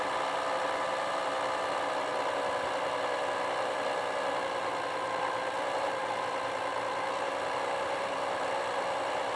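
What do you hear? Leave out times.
RC model boat's DC 775 electric drive motor running, heard from on deck as a steady mechanical hum.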